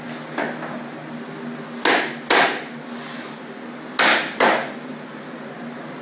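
Rubber mallet knocking engineered hardwood floor planks to seat their lock-and-fold joints: four sharp knocks in two quick pairs, the pairs about two seconds apart, after a fainter tap about half a second in.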